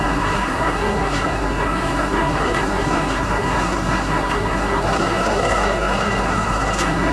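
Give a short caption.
Vertical milling machine running steadily: a constant motor and drive hum made of several steady tones.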